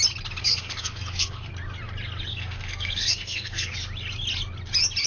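A flock of budgerigars chattering, with many short, overlapping high chirps and squawks over a steady low hum.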